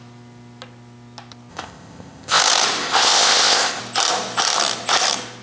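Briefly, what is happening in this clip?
Red cordless driver spinning a socket on an extension, backing out the bolts of a lathe tailstock's clamp bracket.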